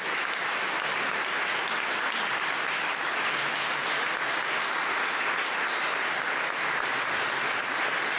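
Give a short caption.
Concert audience applauding, steady and dense, with no let-up.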